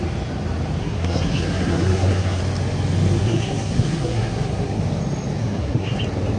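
Steady low rumble of road traffic, with a few faint high chirps now and then.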